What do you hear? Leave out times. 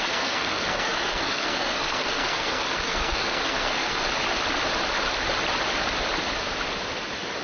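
Mountain valley stream flowing: a steady rush of water.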